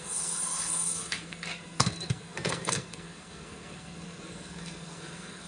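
A spray bottle of cleaner hissing in one spray of about a second, followed by a few sharp knocks and clatters of the plastic gauge cluster being handled, over a steady low hum.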